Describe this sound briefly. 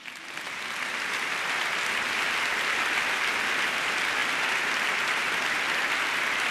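Large audience applauding.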